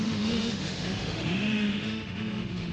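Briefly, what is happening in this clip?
Several motocross dirt bikes running on the track at once, their engines revving up and dropping off again and again as riders go through the turns and jumps.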